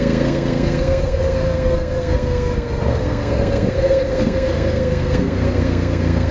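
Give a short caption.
BMW F850 GS's parallel-twin engine running under way, its note gliding down as the bike slows.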